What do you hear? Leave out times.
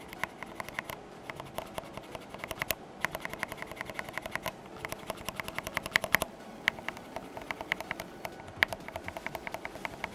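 Cherry MX Black linear keyboard switch under a keycap, a single key pressed and released over and over with faint, irregular clacks.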